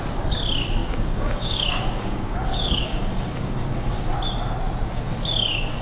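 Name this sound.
deer running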